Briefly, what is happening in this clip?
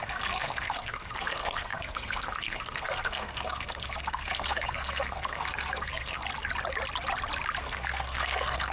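Small mountain stream pouring in a short cascade over rocks into a shallow pool: steady trickling and splashing water, with many small irregular splashes on top.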